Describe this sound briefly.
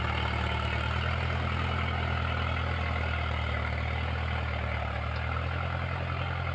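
Tractor engine running steadily under load while pulling a disc harrow through soil.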